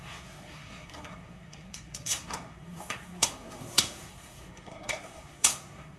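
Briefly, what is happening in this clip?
Hands fitting a new plastic door switch into a Whirlpool dryer's door frame: scattered irregular clicks and knocks of plastic against the sheet-metal cabinet.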